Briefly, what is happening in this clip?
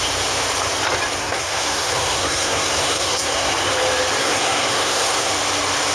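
Hitachi ZX870-3 large demolition excavator working in rubble: a steady, loud run of engine and hydraulic noise with the bucket and tracks grinding through concrete debris.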